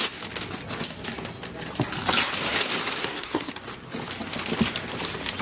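Gift wrapping paper rustling and crinkling as it is handled and pulled, with scattered small clicks and taps, loudest a couple of seconds in.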